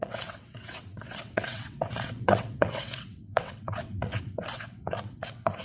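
A spoon scraping and knocking against a plastic bowl while stirring glutinous rice flour and water into a dough, in quick, uneven strokes about two or three a second.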